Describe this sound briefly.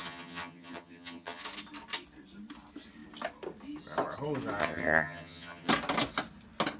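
Irregular clicks, taps and knocks of hand work on a plastic windshield washer reservoir being handled and fitted into place in the engine bay.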